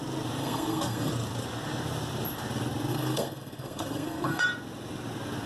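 Butcher's cleaver chopping mutton on a wooden chopping block: a few sharp chops spaced unevenly, the loudest near the end with a short metallic ring. A steady low drone runs underneath.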